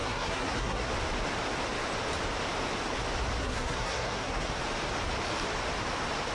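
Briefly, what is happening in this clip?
KiHa 40 diesel railcar running away along the track.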